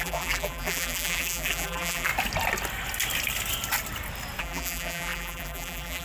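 Hands scrubbing a wet dog's coat during a bath: faint wet rubbing with many small crackles and clicks.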